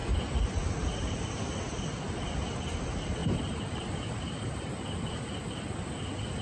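Crickets chirping, a faint steady pulsing trill, with a few low thumps in the first second and one more about halfway through.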